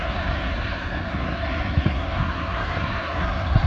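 Four Rolls-Royce Trent 970 turbofans of an Airbus A380 running at high power as the airliner starts its takeoff roll: a steady, even jet-engine noise.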